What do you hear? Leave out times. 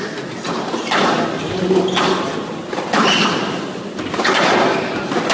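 Squash rally.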